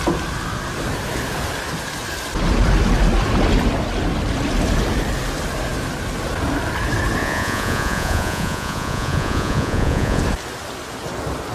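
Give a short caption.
Film soundtrack of a storm at sea: steady heavy rain and rolling thunder.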